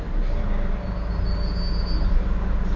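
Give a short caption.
Heuliez GX 327 city bus idling at a standstill, its engine a steady low hum.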